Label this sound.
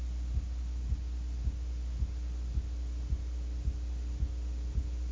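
electrical hum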